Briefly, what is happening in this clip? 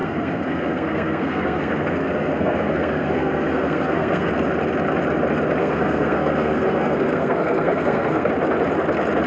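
Kubota DC-35 rice combine harvester running steadily as it cuts and threshes.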